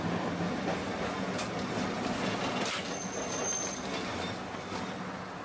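Tosa Den streetcar running along street track, heard from inside the driver's cab: a steady low motor hum and wheel rumble with a couple of clicks, and a short high squeal a little past the middle. It grows gradually quieter toward the end.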